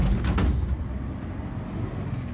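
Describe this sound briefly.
Front-loading garbage truck with a Curotto-Can automated cart arm.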